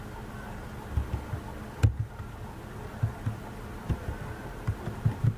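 Computer keyboard being typed on, heard as dull low thumps in short irregular bursts, with one sharper click about two seconds in, over a steady hum.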